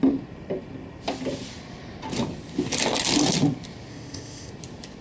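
Handling noise from empty toiletry bottles being put down and rummaged through: a few light knocks, then a short burst of rustling and rattling about three seconds in.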